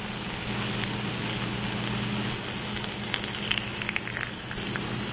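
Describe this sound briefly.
Oil sizzling in a cast-iron skillet as cherry halves and pancake batter fry, over a steady low hum.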